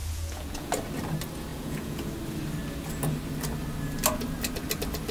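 Light, scattered clicks and ticks of hand work on the engine install, with a quick run of them near the end, over a faint low hum.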